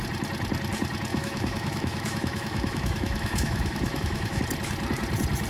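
Wind buffeting the microphone out on open water: a continuous low, uneven rumble with many small irregular thumps.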